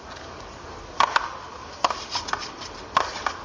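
Paddleball rally: the ball cracking off the players' paddles and the wall, a run of sharp hits beginning about half a second in, several coming in quick pairs.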